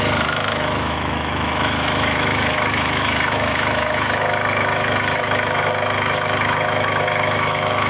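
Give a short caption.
Scroll saw running steadily while cutting a wooden jigsaw puzzle blank, with a fast rattle from the workpiece hitting onto the saw's table.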